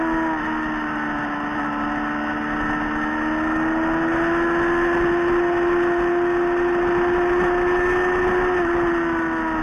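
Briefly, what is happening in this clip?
Motorcycle engine heard from on board while riding, pulling steadily with its pitch rising and falling as the throttle changes.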